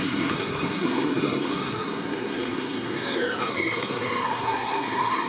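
Electric winch whining under load as it drags a vehicle, over an engine running. About three seconds in, the whine drops in pitch as the pull gets heavier, then climbs part way back.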